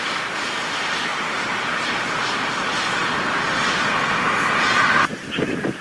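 Steady rushing wind noise, slowly growing louder. It breaks off at a cut about five seconds in, and after that uneven gusts buffet the microphone.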